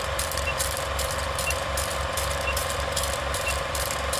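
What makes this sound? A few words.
machine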